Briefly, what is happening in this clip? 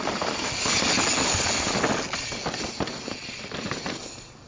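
Downhill mountain bikes passing on a rocky dirt track: tyres crunching and skidding over loose gravel, with sharp clacks and rattles from chain and frame, in several separate passes.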